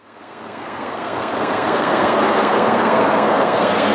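Road traffic noise from a bus coming along the road: a steady rush of engine and tyre noise that fades in and grows louder over the first two seconds, then holds.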